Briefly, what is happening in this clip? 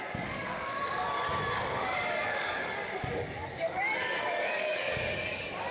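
Voices shouting and calling in a large, echoing gym, with the thumps of a volleyball being struck and bouncing on the hardwood court several times.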